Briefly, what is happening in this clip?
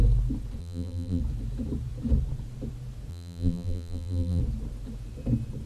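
Small waves slapping against the hull of a small fishing boat.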